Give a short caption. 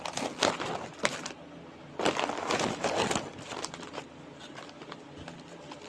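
Plastic Oishi Pillows snack bag crinkling as it is handled, in several bursts of rustling.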